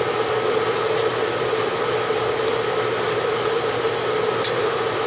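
Steady background machine hum with a light hiss, of the kind a small fan makes, with two faint clicks, one about a second in and one near the end, as the small soldering iron's parts are handled.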